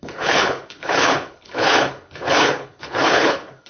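Power cord being pulled out of the cord reel of a Philips XB2140 canister vacuum cleaner in hand-over-hand strokes. Each stroke gives a rubbing swish as the cable slides out of the housing, about five even strokes in four seconds.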